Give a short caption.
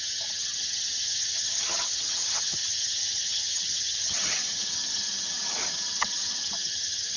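Steady high-pitched insect chorus from the forest, an unbroken shrill drone, with a few faint scattered clicks.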